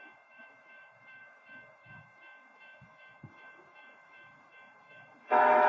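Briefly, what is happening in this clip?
A faint steady whine.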